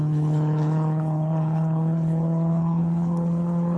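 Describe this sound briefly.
Rally cars driven flat out on a gravel stage. The engine note climbs and falls and steps with gear changes, over the noise of tyres on gravel.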